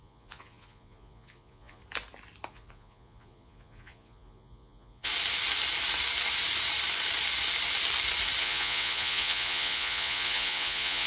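A quinoa, lentil and vegetable sauté sizzling loudly in a hot frying pan. After a few faint clicks, the steady sizzle starts suddenly about halfway in.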